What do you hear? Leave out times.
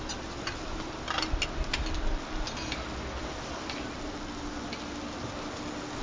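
Millet pancakes sizzling on a hot flat griddle, with frequent short clicks and scrapes of a metal spatula against the griddle. Occasional brief low rumbles come and go.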